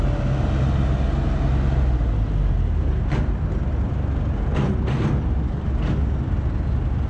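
Caterpillar 312B excavator's diesel engine running steadily, with about five short sharp knocks over the drone in the second half.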